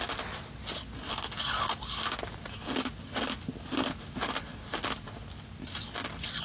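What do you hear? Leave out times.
Finely crushed ice being bitten and chewed close to the microphone.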